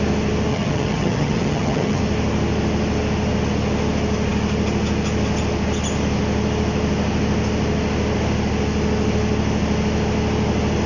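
Steady machine hum with a constant low drone, like a motor or fan running close by. A quick run of faint high ticks comes about three and a half seconds in and again near the end.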